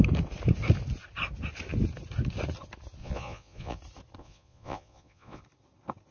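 A dog moving about close to the microphone, then scattered rustles and soft steps in grass that grow fainter as the hiker and dog walk away.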